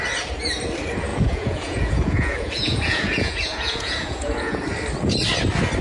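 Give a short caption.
Birds calling now and then in short, faint calls, over a low steady rumble.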